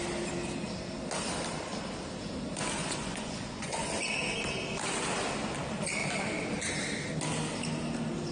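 Badminton rackets striking shuttlecocks in a fast practice drill: a sharp crack about every second or so, with a couple of short shoe squeaks on the court floor.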